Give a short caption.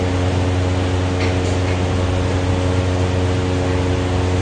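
Steady machine hum, like a fan or air conditioner running, made of several fixed tones.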